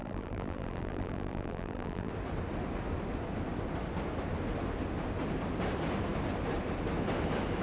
New York Manhattan Bridge
Metro sound under the Manhattan bridge in NYC